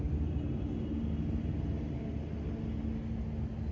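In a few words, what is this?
motorcycle engine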